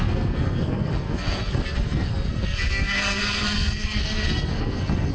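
100cc two-stroke kart engine buzzing at high revs as the kart comes out of a corner and passes close by, its note loudest near the middle, over a steady low rumble.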